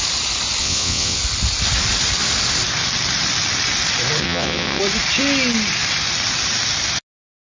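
Beef smash burger patties and buns sizzling on a Blackstone flat-top griddle, a steady frying hiss that stops abruptly near the end.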